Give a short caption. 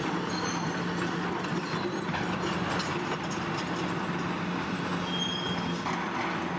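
Caterpillar 336E excavator's diesel engine and hydraulics running steadily under load with a constant low hum. Scattered clinks and knocks of concrete rubble sound as its demolition shear grabs and breaks up a reinforced concrete slab.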